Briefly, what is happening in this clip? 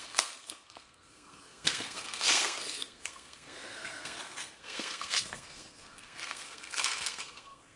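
A cardboard box of Kraft Dinner handled and opened, with scattered clicks and rustles.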